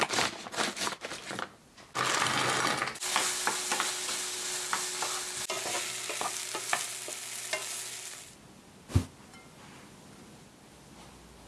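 Scissors snipping and crinkling a plastic food pouch, then food tipped into a hot oiled frying pan sizzling loudly as a wooden spatula stirs it, with small scraping ticks. The sizzle dies down about eight seconds in, followed by a single thump.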